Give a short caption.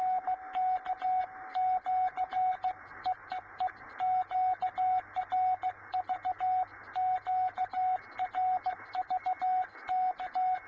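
A Morse code (CW) signal received on a shortwave amateur transceiver in the 15-metre band: a single steady tone keyed on and off in dots and dashes over hiss from the receiver's narrow filter.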